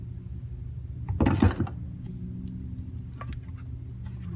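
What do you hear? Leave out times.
Metal handling clunks as a turbocharger's cast-aluminium compressor housing is pulled off the cartridge.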